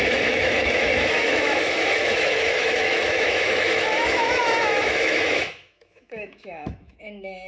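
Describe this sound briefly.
Magic Bullet personal blender running steadily while its cup is held pressed down onto the motor base, blending a thick fruit smoothie.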